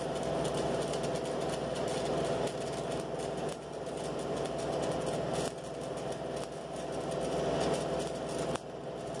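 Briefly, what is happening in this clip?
Stick welding with an E6013 electrode in the horizontal position: the arc crackles and sizzles steadily over a steady hum, dipping briefly a few times.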